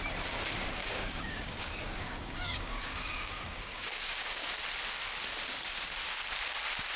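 Grassland wildlife ambience: a steady high insect drone with a short run of quick descending bird chirps about two and a half seconds in. Midway the drone stops and a soft steady hiss takes over.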